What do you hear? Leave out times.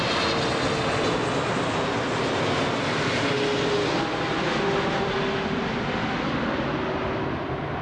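Jet airliner passing low overhead on approach to land.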